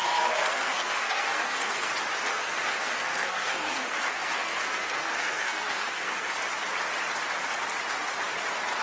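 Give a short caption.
Large concert-hall audience applauding steadily, a dense, even clapping that holds at a constant level.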